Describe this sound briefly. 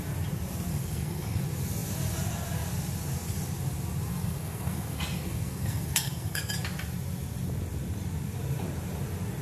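Shrimp, squid and vegetables sizzling on a flat-top steel griddle.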